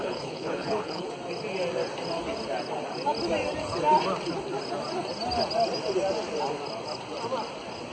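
Indistinct voices of several people talking over one another, with a faint, even chirping pulse of insects in the background.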